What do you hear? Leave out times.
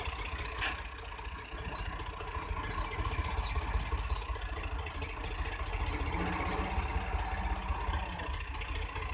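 Massey Ferguson 260 tractor's diesel engine idling steadily.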